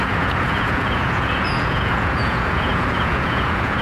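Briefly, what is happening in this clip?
Outdoor ambience.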